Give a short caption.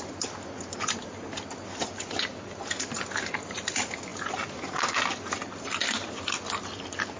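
Dogs lapping and slurping a liquid meal of milk and chicken broth with rice from a bowl.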